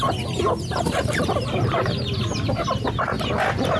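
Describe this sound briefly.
A flock of hens and roosters clucking on and off, many short calls overlapping one another.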